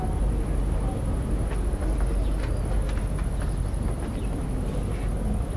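Insects trilling steadily at a high pitch, with a few faint light clicks scattered through.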